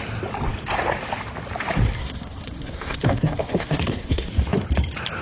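Scattered knocks, clicks and a few low thuds of gear being handled aboard a fishing boat.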